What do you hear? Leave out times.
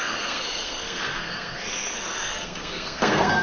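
Several 1/12-scale electric RC pan cars' motors whining high and overlapping, each rising and falling in pitch as the cars accelerate down the straights and slow for the corners.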